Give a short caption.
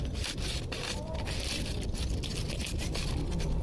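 Foil cat-food tray being scraped and crinkled as wet food is pushed out onto a paper plate: a run of small scrapes and crackles.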